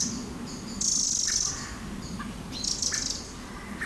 Saint-Martin-de-Nigelles, France - Blackbirds fighting
On the forest a very hot summer day, a lot of mosquitoes, and two blackbirds fighting. It's a territorial fight involving two males.
19 July 2018, 11:30